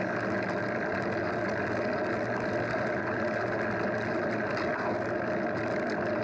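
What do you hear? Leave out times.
An engine running steadily.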